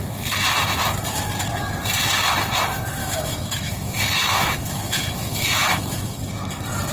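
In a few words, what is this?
sand crumbling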